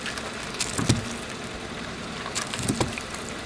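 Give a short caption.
A car tyre rolling slowly over juice pouches on asphalt, over steady engine and tyre noise.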